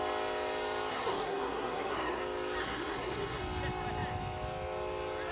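Train horn sounding one long, loud, steady chord of several notes held together, with faint voices underneath.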